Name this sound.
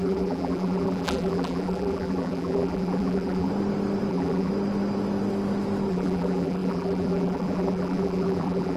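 hum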